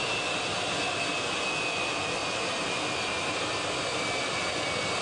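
Jet turbine running on a parked Tupolev Tu-22M3 bomber: a steady rush of noise with a high whine that slowly falls in pitch.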